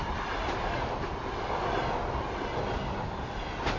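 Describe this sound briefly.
Passenger train hauled by an EP2K electric locomotive passing close by at speed.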